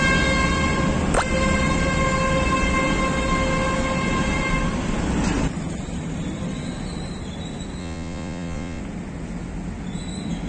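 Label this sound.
vehicle horn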